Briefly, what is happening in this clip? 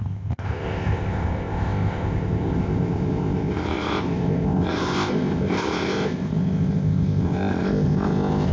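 Racing quads (ATVs) revving hard on a dirt trail, engine pitch rising and falling over and over with throttle and gear changes.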